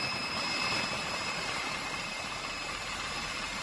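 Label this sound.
helicopter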